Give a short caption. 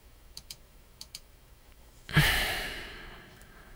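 A few faint clicks, mostly in quick pairs.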